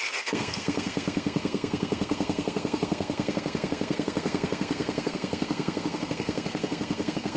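Honda TRX400EX's single-cylinder four-stroke engine starting on the electric starter, catching within about half a second, then settling into a steady, even idle.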